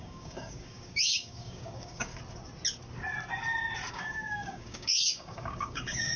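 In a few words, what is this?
rooster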